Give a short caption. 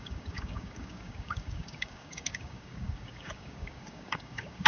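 Water dribbling and sloshing as a bucket of live fish is dipped into a lake and tipped out.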